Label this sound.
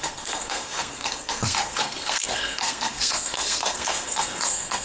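horse hooves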